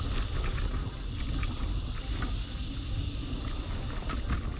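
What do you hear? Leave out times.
Mountain bike riding down a dirt singletrack: heavy wind buffeting on the microphone over the rumble of the tyres, with scattered clicks and rattles from the bike.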